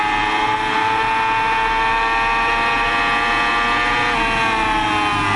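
2005 Yamaha R6's inline-four engine running at high revs, holding a fairly steady pitch for about four seconds, then falling in pitch over the last second and a half as the revs drop. Wind rush over the bike-mounted microphone runs under it.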